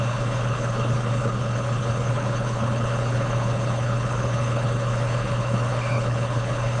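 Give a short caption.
Metal lathe running steadily.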